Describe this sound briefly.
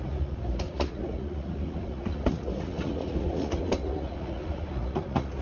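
Passenger train's carriage wheels running on the rails.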